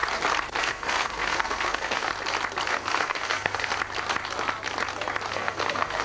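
A small crowd applauding, steady clapping throughout, over a faint low hum.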